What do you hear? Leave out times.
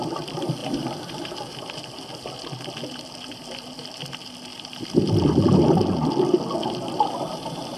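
Scuba regulator exhaust bubbles heard underwater.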